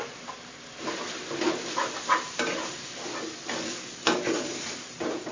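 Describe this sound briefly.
Wooden spatula stirring and turning glass noodles, cabbage, shrimp and pork in a hot nonstick wok, over a steady sizzle of frying. Irregular scrapes and knocks of the spatula against the pan.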